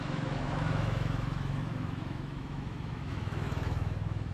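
Engine of a road vehicle running close by, a low steady engine note that grows louder about a second in.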